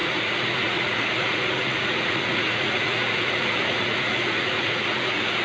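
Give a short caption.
Steady hum and whir of a Doosan CNC vertical milling machine running.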